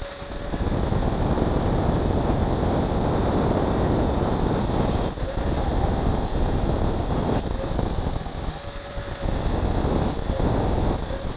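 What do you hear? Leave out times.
Electric angle grinder with a thin cutting disc cutting square steel tubing: a steady high whine over the rough grating of the disc in the steel.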